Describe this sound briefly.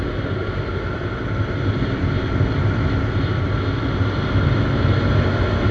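Motorcycle riding along at steady road speed: the engine running under a heavy low rush of wind on the action camera's microphone.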